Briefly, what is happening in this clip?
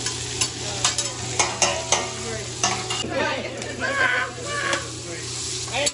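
Vegetables sizzling on a hot steel teppanyaki griddle, with the chef's metal spatulas clicking and scraping against the griddle top.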